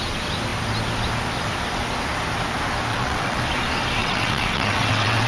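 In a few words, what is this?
pickup truck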